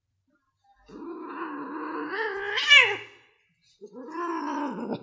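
A cat giving two long, drawn-out meows. The first wavers and then swoops up loud near its end, and the second is shorter and rises and falls.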